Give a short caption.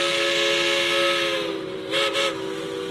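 Steam whistles of geared steam locomotives. A lower-pitched chime whistle sounds two long blasts with a short break between them. After a pause, a higher-pitched chime whistle sounds several blasts, each note a chord of about three tones.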